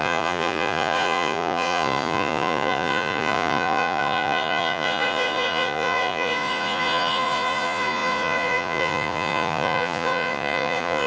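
Vehicle horn sounding in one long, steady held blast over motorway traffic noise, ending near the end.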